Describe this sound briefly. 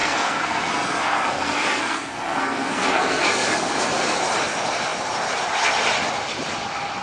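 Airbus A320 airliner on final approach, passing close by with its twin turbofan engines at approach power: a loud, steady rushing jet noise with a faint whine over it.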